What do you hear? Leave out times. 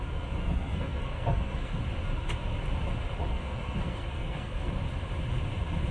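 Long-distance passenger train running on the rails, heard from inside the carriage: a steady low rumble of wheels and running gear.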